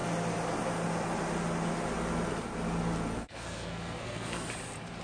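A steady mechanical hum, like a motor running, over outdoor background noise. The sound drops out abruptly for an instant about three and a half seconds in.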